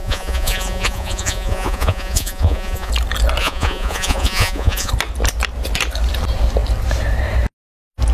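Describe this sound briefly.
Metal spoon scraping and clicking against the inside of a small metal tin as stiff food is dug out, which she finds hard to scoop. The sound is loud and ear-grating.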